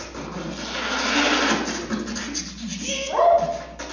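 Experimental noise and musique concrète collage: murky, irregular processed sounds with voice-like fragments and a hissy swell in the middle, then a short rising pitched cry near the end, the loudest moment.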